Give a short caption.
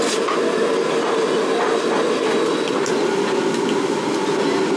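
Steady mechanical hum from machinery running, with a few sharp clicks and knocks on top.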